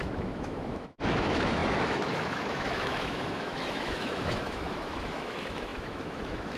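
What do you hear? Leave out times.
Surf washing over a rocky reef shoreline, with wind buffeting the microphone.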